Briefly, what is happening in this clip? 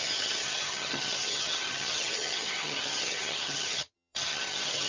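Clipper vacuum system running steadily as it trims a Persian cat's fur: a constant airy rush from the vacuum with a thin steady whine from the clipper, using a number 10 blade and a number one comb.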